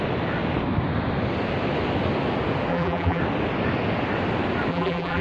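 Fast mountain river rushing over boulders: a steady noise of white water.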